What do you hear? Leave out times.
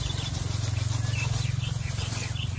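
Grass and leafy plants rustling and crackling as someone pushes through undergrowth, over a steady low hum.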